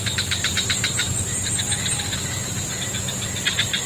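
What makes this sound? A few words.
insects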